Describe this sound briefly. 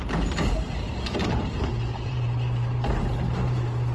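Autocar WXLL garbage truck with a McNeilus front-loader body, its diesel engine running.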